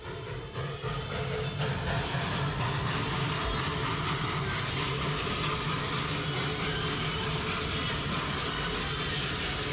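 Narrow-gauge steam locomotive hissing steam: a loud, steady hiss over a low rumble, swelling over the first couple of seconds and then holding.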